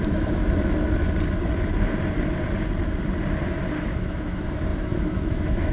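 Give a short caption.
Motorcycle riding at road speed: the engine runs steadily under a constant rush of road and wind noise, its pitch shifting slightly, with a few light ticks.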